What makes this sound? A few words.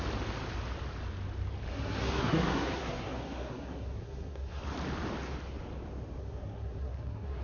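ocean waves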